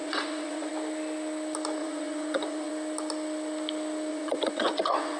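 Single keystrokes on a laptop keyboard, a few clicks spaced out over several seconds, then several in quick succession near the end, over a steady low hum.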